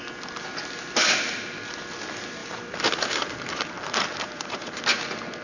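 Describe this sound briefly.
Plastic bags of raw beef rustling and crinkling as they are handled, with clicks and knocks on steel and plastic surfaces.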